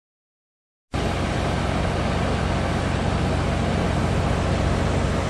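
Silence, then about a second in a steady outdoor background noise cuts in abruptly: an even low rumble with hiss above it, unchanging in level.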